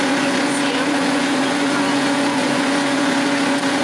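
Tour bus engine idling: a steady, unchanging hum.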